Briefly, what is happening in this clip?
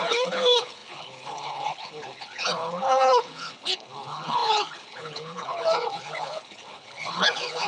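A flock of Canada geese honking, with many short calls overlapping throughout.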